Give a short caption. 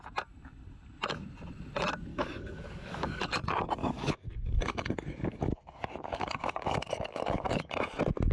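A hiker's footsteps and movement on a dirt trail.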